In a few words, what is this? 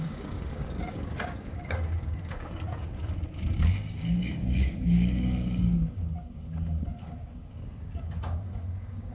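truck engine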